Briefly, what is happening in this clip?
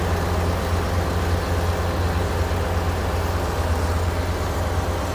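Heavy diesel engine of a truck or backhoe running steadily at low revs.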